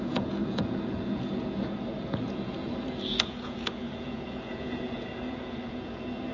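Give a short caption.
BNSF intermodal freight train rolling steadily past: a continuous rumble of wheels on rail under a low drone.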